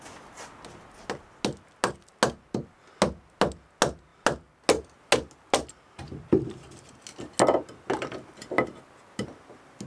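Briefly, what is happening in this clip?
Wood being split into kindling with a blade.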